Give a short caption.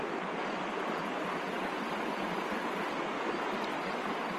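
Clear creek water running steadily over a shallow, weedy riffle.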